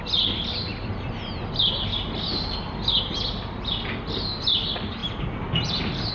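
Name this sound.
bird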